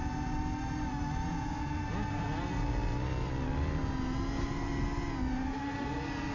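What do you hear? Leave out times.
Quadcopter drone's propellers and motors humming steadily, heard from its own onboard camera.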